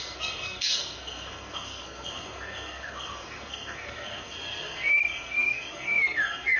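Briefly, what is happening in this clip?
White-rumped shama singing.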